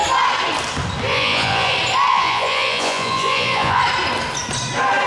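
Basketball being dribbled on a hardwood gym floor during play, a run of sharp bounces that ring in the large gym, mixed with squeaks or calls from the court.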